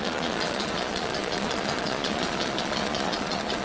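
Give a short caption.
Vertical single-cylinder Crossley stationary engine running steadily, with an even, rapid knocking beat.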